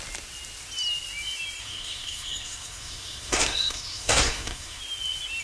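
Outdoor nature ambience: a steady background with small birds chirping high and thin, and three short breathy bursts, one at the start and two close together about three and a half and four and a half seconds in.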